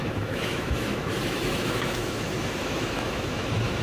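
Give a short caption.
Automatic car wash heard from inside the car: a steady rushing of water spray and rotating brushes against the body and windscreen.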